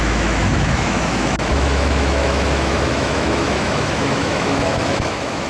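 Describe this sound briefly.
Waterfall rushing down rock cascades: a steady, even rush of falling water.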